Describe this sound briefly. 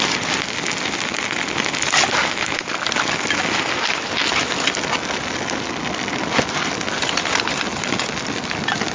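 Newly lit campfire of twig kindling and split oak crackling, with many sharp pops.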